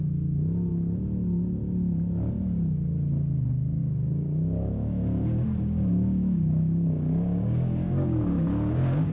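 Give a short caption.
Side-by-side UTV engine revving up and down, its pitch rising and falling repeatedly.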